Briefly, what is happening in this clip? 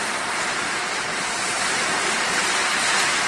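Choppy waves washing and splashing against a rock jetty in a stiff wind.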